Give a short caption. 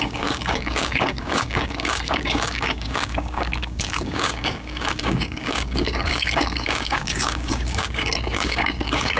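Close-miked chewing and crunching of roast pork knuckle (schweinshaxe), a dense run of quick crunches and mouth clicks.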